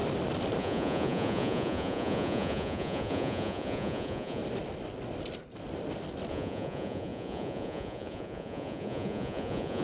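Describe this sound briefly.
Steady rushing noise of a downhill mountain bike descending a rocky dirt trail: wind buffeting the microphone mixed with tyres crunching over loose rock and the bike rattling.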